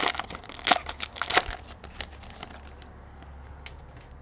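Foil wrapper of a baseball-card pack crinkling as it is handled and torn open: a dense run of sharp crackles for about three seconds, then only a few faint ticks.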